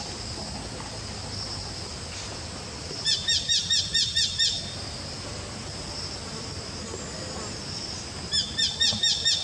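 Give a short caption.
Eurasian hobby calling.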